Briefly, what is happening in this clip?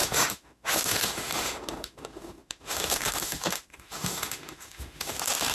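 Clear plastic bag crinkling as a styrofoam craft heart inside it is picked up and handled, in several spells with a few brief pauses.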